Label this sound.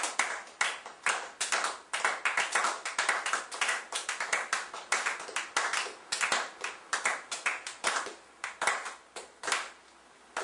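hand clapping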